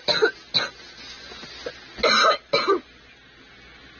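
A young woman coughing: a few short coughs in the first second, then two louder harsh coughs a little past two seconds in. It is a lingering cough from an illness of about eighteen days that antibiotics have not cleared.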